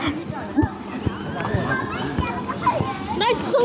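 Children's voices calling and shouting from a distance during outdoor play, with a nearer voice near the end and a few soft knocks.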